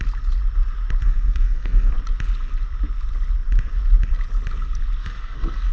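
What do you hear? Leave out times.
Water splashing and lapping against a stand-up paddleboard, with irregular short splashes, over a steady low rumble of wind on the microphone.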